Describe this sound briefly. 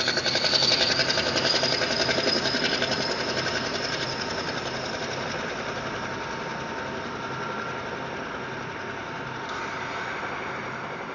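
DR1A diesel multiple unit passing.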